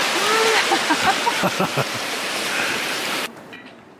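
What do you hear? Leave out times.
Steady rush of running water, with a few faint voices mixed in.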